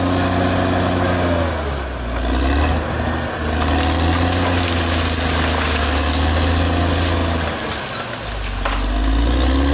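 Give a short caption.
CAT D6R XL crawler bulldozer's diesel engine working.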